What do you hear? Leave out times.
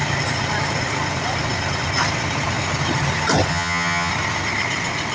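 Nissan Diesel dump truck's diesel engine running steadily while its tipper bed is raised.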